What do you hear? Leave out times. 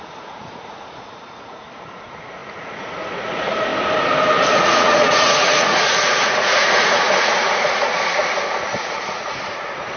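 Two coupled Siemens ES 64 F4 (class 189) electric locomotives running as a light engine move without wagons, passing close by with a high whine and rail noise.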